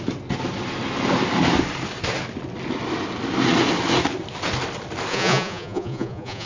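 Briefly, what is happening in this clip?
Tissue-paper stuffing rustling and crinkling as it is pulled out of a leather handbag, in irregular bursts of handling noise.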